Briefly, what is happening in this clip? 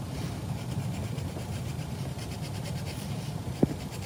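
Colored pencil shading on sketchbook paper: quick, faint back-and-forth scratching strokes over a low steady hum.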